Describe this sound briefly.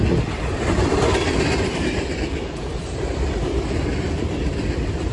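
Freight train cars (boxcars and hoppers) rolling past on the rails: a steady rumble with wheel clatter and a few sharper clanks.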